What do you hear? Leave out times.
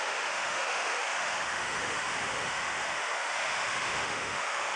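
Ocean surf breaking and washing up on a sandy beach, a steady rushing hiss, with gusts of wind on the microphone.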